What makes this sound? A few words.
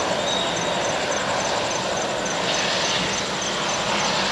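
jet engine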